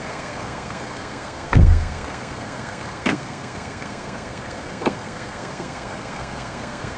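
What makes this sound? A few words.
car door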